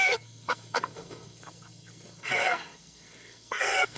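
A flock of meat chickens clucking, with short loud calls in a quick run near the start, a longer call about two and a half seconds in, and more calls near the end.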